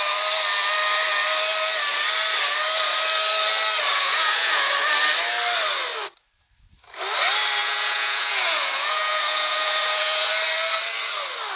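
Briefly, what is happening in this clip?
Greenworks 40V cordless electric chainsaw cutting through a log, its motor whining with the chain, the pitch sagging and recovering as the bar loads in the wood.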